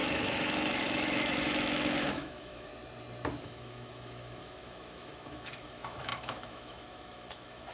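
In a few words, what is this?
sewing machine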